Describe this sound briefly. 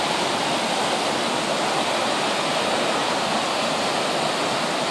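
Horsetail Falls pouring into its plunge pool: a steady, even rush of falling water.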